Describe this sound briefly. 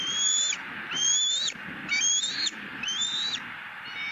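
Bald eagle nestling peeping.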